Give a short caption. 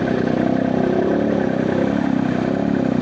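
ATV engines revving hard and steadily as the quads plough through deep muddy water.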